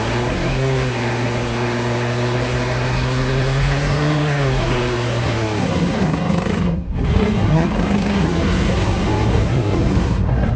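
Pickup truck's Gen 4 6.0-litre LS V8 revving up and held at high revs during a burnout, the rear tyres spinning and smoking. The revs drop suddenly about halfway through, then the engine pulls hard again as the truck accelerates away.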